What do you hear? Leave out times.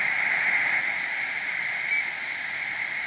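Steady band-noise hiss from a BITX multiband transceiver's speaker in upper-sideband receive as it is tuned down across an empty 10-metre band.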